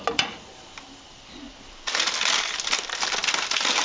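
A glass pot lid clinks twice as it is set on a metal pot. About two seconds in, plastic instant-noodle packets begin crinkling and crackling steadily as they are handled and opened.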